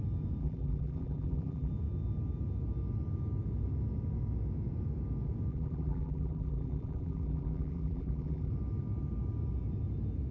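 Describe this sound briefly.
Cabin noise inside an ATR 72-500 turboprop airliner descending on approach: the engines and propellers give a steady, loud low drone with two steady high tones above it.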